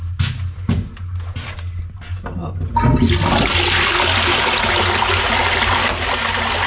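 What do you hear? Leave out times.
Two toilets flushed one after the other.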